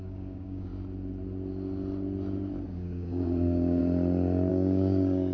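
Motorcycle engine idling, then revved and held at higher revs for a couple of seconds about halfway through before it drops back toward idle.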